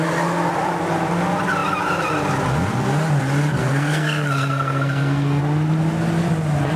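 Banger racing cars' engines running hard on an oval track, one revving up sharply about three seconds in and holding there. Tyres squeal now and then over the engines.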